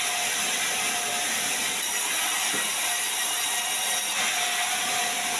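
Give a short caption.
Sawmill band saw running steadily while its blade rips a log lengthwise into slabs: a constant high whine over a dense hiss.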